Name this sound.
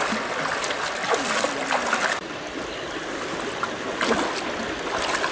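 water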